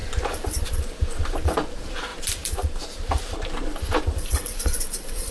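Scattered light clinks and taps of fingers and steel dishes while eating by hand from steel thalis and bowls, over a low rumble.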